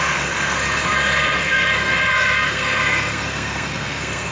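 Tractor engine running steadily to drive a crop-spraying pump. A higher steady whine rides over it, swelling about two seconds in and fading out about three seconds in.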